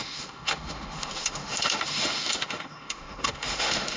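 Plastic wiring connectors and cables being handled and plugged into the back of a car stereo head unit: a scatter of sharp clicks and rattles, the loudest about two seconds in.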